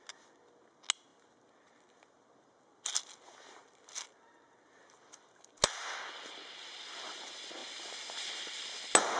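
TLSFX M10 lever-fused airsoft grenade: a few small clicks as it is handled, then a sharp snap as the lever fuse fires, a steady hiss of the burning delay fuse for about three seconds, and a sharp bang near the end as the grenade bursts, with a short loud rush of noise after it that cuts off suddenly.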